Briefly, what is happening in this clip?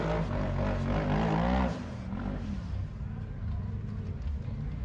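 Side-by-side UTV engine revving hard, its pitch rising and falling again and again.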